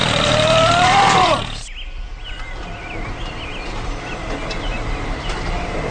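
Tractor engine running with a rising whine as the tractor pulls up the ramp. It cuts off suddenly about one and a half seconds in, leaving quieter background with faint bird chirps.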